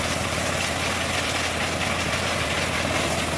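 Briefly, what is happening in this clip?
Ford tractor engine running steadily under load, driving a tractor-mounted corn sheller that is stripping kernels from the cobs, with the sheller's continuous threshing noise over the engine.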